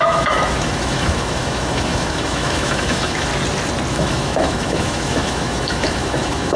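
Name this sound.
cooking pot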